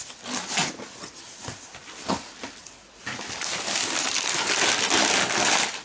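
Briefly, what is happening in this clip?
A cardboard shipping box being opened by hand: scissors cutting packing tape, tape tearing and peeling, and cardboard flaps rustling in scattered sharp crackles.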